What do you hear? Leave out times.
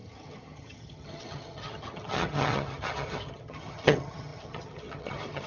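Mineral-fibre drop-ceiling tile rubbing and scraping against the ceiling grid as it is worked back into place.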